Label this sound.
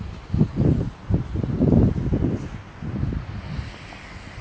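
wind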